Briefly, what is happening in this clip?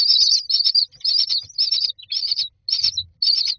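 Common myna nestlings giving rapid, high-pitched begging calls as an adult feeds them.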